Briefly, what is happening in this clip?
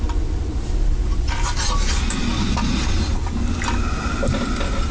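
Printed circuit board being handled and turned over on a workbench: light rubbing and scraping against paper and the bench, with a few small clicks.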